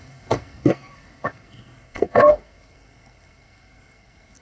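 Handling of a monitor's circuit boards and sheet-metal chassis on a workbench: a few short, light knocks and taps over the first couple of seconds, the loudest a brief clatter about two and a half seconds in.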